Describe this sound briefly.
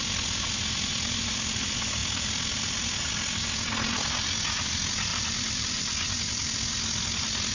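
Harbor Freight pressure-pot sandblaster blasting a teak rocking chair: a loud, steady hiss of compressed air and abrasive striking the wood.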